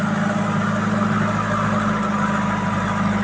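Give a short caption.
JCB 3DX backhoe loader's four-cylinder diesel engine running as the loader bucket works, its engine speed stepping up and down.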